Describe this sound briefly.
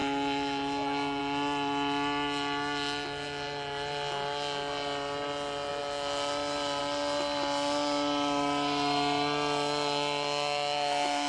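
Engine and propeller of a 67% scale radio-controlled Demoiselle model airplane in flight, a steady droning buzz.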